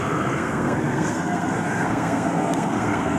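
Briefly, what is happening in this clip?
High-pressure propane burner running under a crawfish boil pot: a steady, loud rushing of the gas flame.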